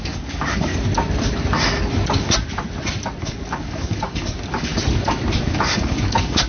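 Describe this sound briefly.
Antique stationary gas engine running: a steady low rumble with a fast, irregular clatter of sharp clicks from its valve gear.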